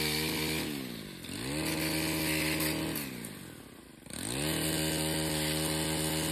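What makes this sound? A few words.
pole saw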